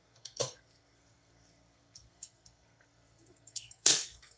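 Wire strippers snipping the over-long stripped copper end off a 12-gauge wire: a few short, sharp clicks, the loudest about four seconds in and another just before the end.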